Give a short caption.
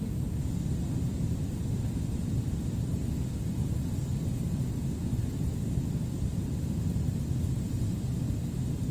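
Jet airliner cabin noise heard from a window seat: the engines and the airflow over the fuselage make a steady, even low rumble that does not change.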